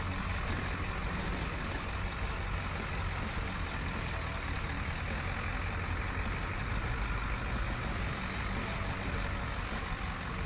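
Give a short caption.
Ford Bronco's 7.3 Powerstroke turbo-diesel V8 running steadily at low trail speed, with big off-road tyres rolling over gravel and stones.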